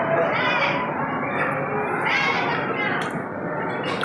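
A cat meowing twice, two drawn-out calls that rise and fall in pitch, about half a second in and again about two seconds in, over a steady background din.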